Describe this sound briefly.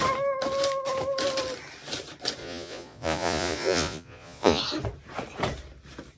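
Rummaging and handling noises: rustles, light clicks and knocks as things are moved about in boxes and bags.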